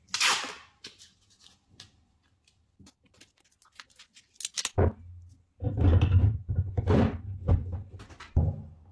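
Close handling noises of small workshop items: scattered clicks and a swish near the start, a sharp knock about five seconds in, then a few seconds of scraping and clatter.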